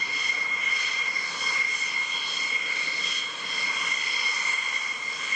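F-16 fighter's jet engine running at taxi power: a steady high-pitched whine with a second, higher tone over a rushing hiss.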